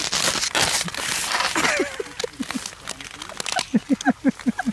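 Snow and ski clothing crunching and scraping as a fallen skier struggles in the snow, then a woman's helpless fit of laughter in short rhythmic bursts, several a second by the end.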